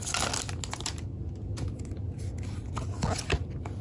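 Baseball trading cards being slid and flipped one over another as a stack is gone through: a string of soft, light clicks, with one sharper tick about three and a half seconds in.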